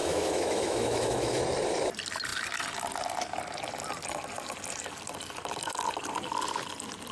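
Water poured from a small pan into a stainless insulated mug, trickling and splashing as the mug fills. It follows about two seconds of steady rushing noise that stops suddenly.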